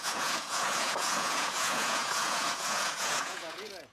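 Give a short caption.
Sand being sifted by shaking a wooden-framed wire-mesh screen back and forth over a steel wheelbarrow: a rhythmic rasping hiss of sand scraping across the mesh and pouring through.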